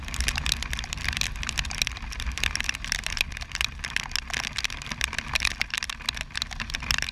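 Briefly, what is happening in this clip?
Riding a motorcycle in the rain: a steady low wind rumble on the microphone, with a dense crackle of raindrops and spray striking it.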